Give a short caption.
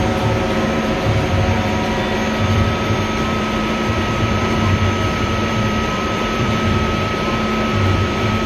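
DMG Gildemeister CTX 310 eco CNC lathe running with its spindle turning at about 890 rpm: a steady machine hum with several steady whining tones over it and a low pulsing that comes and goes.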